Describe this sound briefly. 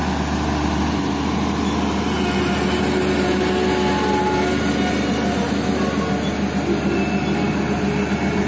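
Passenger coaches rolling slowly along the track while a Class M4 diesel locomotive's engine grows steadily louder as it draws near.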